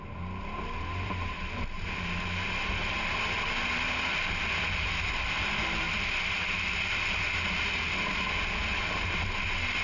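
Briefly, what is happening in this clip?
Autocross car's engine under hard acceleration through a timed run. It pulls hard from the launch, and the pitch rises and falls with throttle and gear changes.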